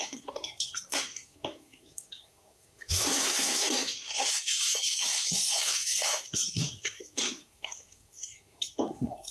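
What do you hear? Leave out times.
A person eating pizzutella table grapes: soft, wet chewing and mouth sounds with many small clicks throughout.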